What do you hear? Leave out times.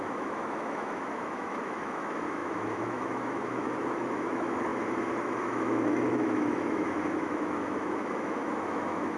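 Steady rumble of traffic or a passing train.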